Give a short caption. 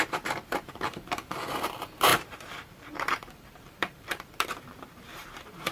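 Paper pages of a book rustling as they are lifted and turned, with the light scratching of a craft knife blade finishing off cuts through the pages. Short, irregular rustles and clicks.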